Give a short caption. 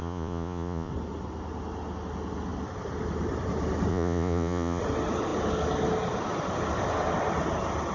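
A Class 43 HST power car's MTU 16-cylinder diesel engine pulls away under power with a steady low note.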